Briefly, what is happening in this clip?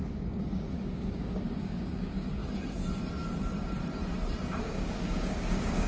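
Freight train passing on the track.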